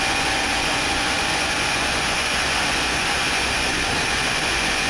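Loud, steady rush of wind noise over the onboard camera's microphone on a Class 1 desert off-road race car at speed. The car's engine is almost drowned out, with only a faint steady engine note beneath.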